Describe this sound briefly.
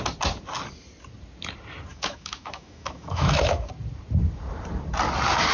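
Sharp plastic clicks and taps as a model train boxcar is set onto the track and pressed into its coupler against the tender.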